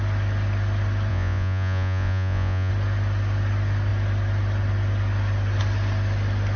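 Steady low electrical hum with an even hiss over it, and a faint click about five and a half seconds in.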